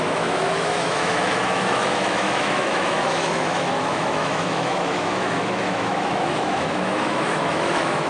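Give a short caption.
Several superstock race cars' engines running together on a dirt oval, their pitches rising and falling as they accelerate and back off through the laps.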